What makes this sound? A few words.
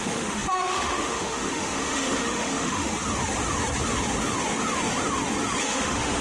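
siren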